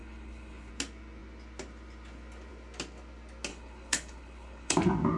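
A few sharp, irregularly spaced clicks over a steady low hum, then a louder burst of pitched sound lasting about a second near the end.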